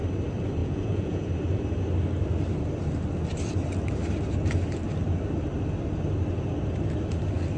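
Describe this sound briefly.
Steady low rumble of supermarket background noise, with a few faint clicks scattered through it.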